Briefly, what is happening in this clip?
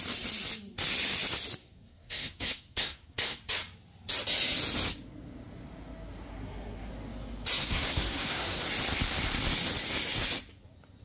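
Compressed-air blow gun hissing in blasts: a quick run of short bursts.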